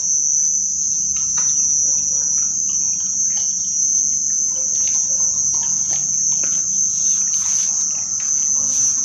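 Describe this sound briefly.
Crickets trilling steadily at a high pitch, with scattered faint clicks and smacks from an American Pit Bull puppy chewing raw food close by.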